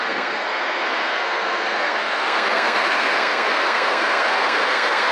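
Strong wind rushing through the leaves of large trees: a steady hiss that grows louder in a gust about two seconds in.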